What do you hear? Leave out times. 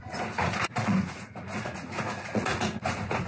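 Rustling and irregular soft knocks of shoes and clothes being handled and set into an open suitcase.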